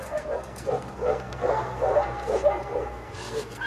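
Dogs barking in a run of short, repeated barks, about two a second.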